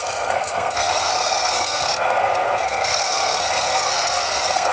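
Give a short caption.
Small electric motors and gear transmissions of RC rock crawlers whining as they crawl up a rock, the whine wavering in pitch as the throttle changes.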